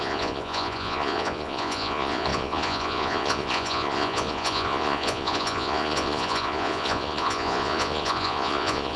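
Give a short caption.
Antique Silver Mfg Co hand-cranked drill press drilling a 3/8-inch hole into steel rail without a pilot hole. Scattered clicks and knocks come first.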